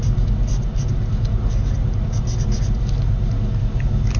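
Marker strokes scratching on paper as a word is written, in short quick strokes over the first two to three seconds, over a steady low hum; one sharp click near the end.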